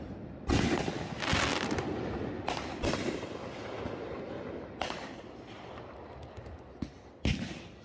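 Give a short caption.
Consumer aerial fireworks launching and bursting overhead: dozens of sharp bangs at irregular spacing, each trailing off in an echo.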